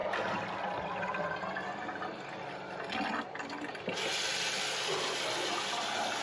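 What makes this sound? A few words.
running water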